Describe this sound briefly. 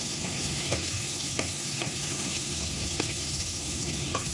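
Pointed gourds (potol) sizzling steadily in hot oil in a metal kadai as they are lifted out.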